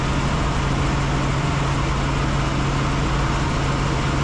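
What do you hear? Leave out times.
Helicopter in flight: a loud, unbroken drone of rotors and turbine with a constant low hum running under it.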